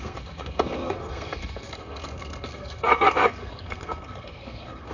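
Stormtrooper-style plastic armour helmet being pulled on over the head: scraping and rustling of the helmet shell against the balaclava and armour, with a brief louder burst about three seconds in.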